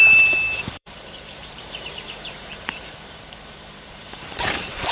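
A bright chime rings and dies away in the first second. Then, over faint birdsong, a golf iron strikes the ball off the tee near the end, a sharp crack.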